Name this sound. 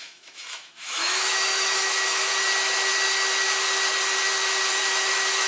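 drill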